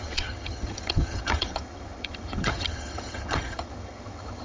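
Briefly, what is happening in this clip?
Plastic food container being handled and shifted on a wooden board: an irregular run of clicks, taps and light knocks.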